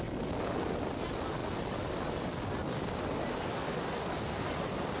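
Steady wind rushing over the microphone of a moving vehicle, over a low rumble of the vehicle running on the road.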